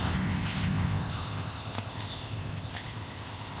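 A motor vehicle's engine running with a steady low hum that fades out about three seconds in, over a haze of outdoor noise.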